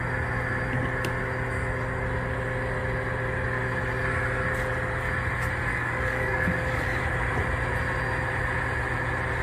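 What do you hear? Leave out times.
Steady drone of a model EMD diesel locomotive consist's engine sound as the train works downgrade: a constant hum with a few steady tones that does not rise or fall.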